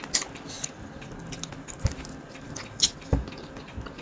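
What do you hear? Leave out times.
A person chewing and biting a sauce-coated chicken wing, heard as irregular short smacks and clicks of eating.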